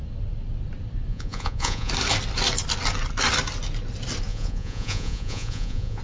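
A clear plastic parts bag crinkling and crackling as it is handled, for about two seconds, with one sharp click about two seconds in; fainter light ticks follow as small parts and the seat mast are moved on the bench.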